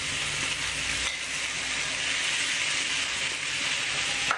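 Marinated chicken pieces sizzling on a hot grill stone as they are laid down with tongs; the steady hiss starts as the first pieces go on.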